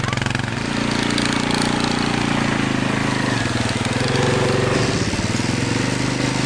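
Quad bike (ATV) engine running as it is ridden, its pitch rising and falling.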